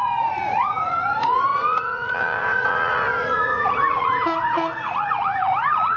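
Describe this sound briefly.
Emergency-vehicle sirens in a slow wail.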